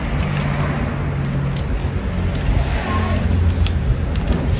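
Scissors snipping through paper, several short sharp snips, over a steady low engine-like hum that is louder than the snips.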